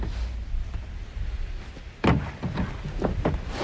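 A sharp knock about two seconds in, followed by a few lighter knocks and a brief rustle near the end, over a low steady rumble.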